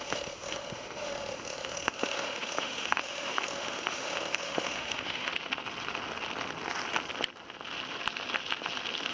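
Bicycle tyres rolling over a gravel path: a steady crunching and crackling with small stone clicks. It drops away briefly about seven and a half seconds in, then carries on.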